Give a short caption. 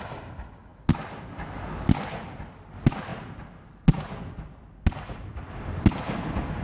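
Fireworks display firing.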